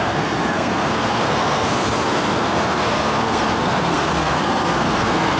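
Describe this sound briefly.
Ocean surf breaking on the beach, a steady wash of noise.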